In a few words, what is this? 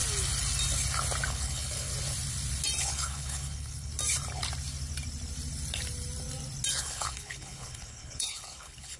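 cooking pan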